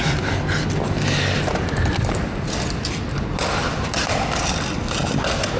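A few sharp clicks about three and a half seconds in, from a retractable tape measure being handled, over faint room noise and a brief murmured word at the start.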